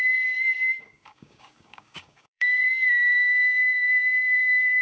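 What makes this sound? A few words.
whistle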